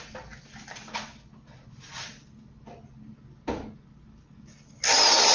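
A faint click, then near the end a power drill run briefly, starting loud and winding down. The drill works again now that a tripped breaker has been reset.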